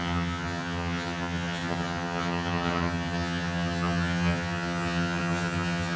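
Steady outdoor road-traffic noise with a low rumble, with a few faint ticks.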